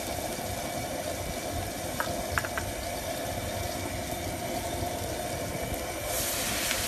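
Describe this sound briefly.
High-power outdoor gas wok burner running steadily under a carbon steel wok, with food sizzling and frying in the hot wok.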